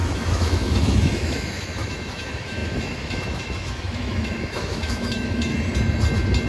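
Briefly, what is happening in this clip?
Freight train tank cars rolling past: a steady rumble of steel wheels on the rails with a clickety-clack from the trucks, swelling and easing as the cars go by.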